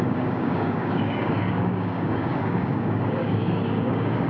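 Steady low mechanical rumble and hum of a berthed car ferry's engines running, under an even wash of noise.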